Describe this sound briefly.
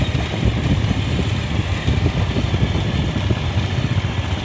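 Motorcycle running steadily while being ridden.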